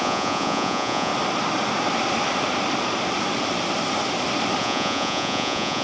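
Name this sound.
ocean surf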